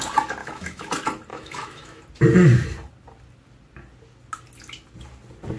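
Water splashing and dripping in a bathroom sink in short spells, with one louder, lower sound about two seconds in.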